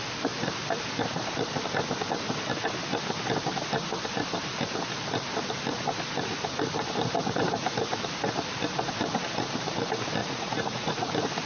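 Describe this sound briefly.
A monkey chewing close to the microphone.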